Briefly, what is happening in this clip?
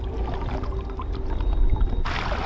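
Water splashing and sloshing in irregular bursts.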